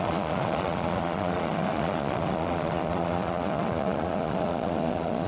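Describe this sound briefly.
Boeing 737-800 jet airliner's turbine whine over a steady rushing noise.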